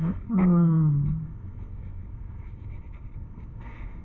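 A short wordless hum from a person's voice near the start, about a second long and falling in pitch. Faint scratching of pencil on paper follows.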